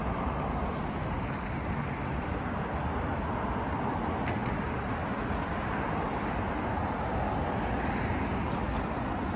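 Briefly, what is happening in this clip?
Steady traffic noise from cars driving along a busy multi-lane city avenue, with a continuous low rumble.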